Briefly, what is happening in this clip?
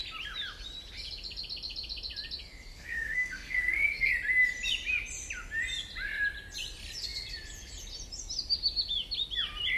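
Several songbirds singing: a busy mix of short chirps and whistled, gliding phrases.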